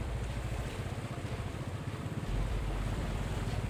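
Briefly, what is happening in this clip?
Wind buffeting a phone microphone, a low rumble that comes and goes in gusts, over a steady rushing noise of water on flooded streets.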